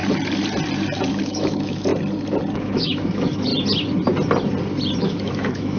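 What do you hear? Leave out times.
Water squeezed out of wet laundry by the motor-driven wringer rollers of a 1960s Hotpoint Countess washing machine, pouring and trickling back into the tub, over the steady hum of the motor turning the rollers.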